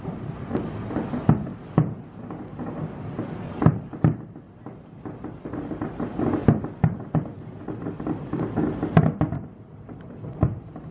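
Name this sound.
fireworks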